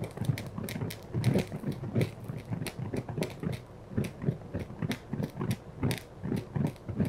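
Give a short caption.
Burning plastic strip sputtering as it drips flaming droplets.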